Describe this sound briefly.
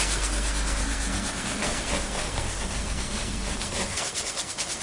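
Paintbrush rubbing and scratching across canvas in close, repeated strokes.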